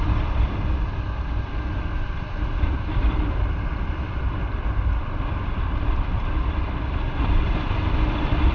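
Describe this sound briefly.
Motorcycle on the move, its engine running steadily under a heavy low rumble.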